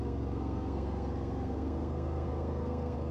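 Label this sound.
race car engine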